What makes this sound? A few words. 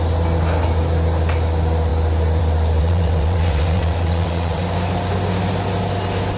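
drilling rig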